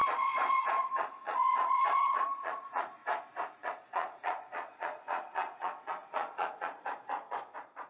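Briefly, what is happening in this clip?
Sound-fitted model steam locomotive (DCC sound decoder of a model LNER W1 'Hush Hush' 10000) pulling away.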